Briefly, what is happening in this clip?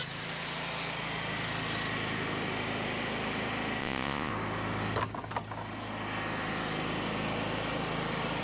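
A board edger's small engine running steadily under load while a board is ripped through its saw blades, with a couple of brief knocks along the way.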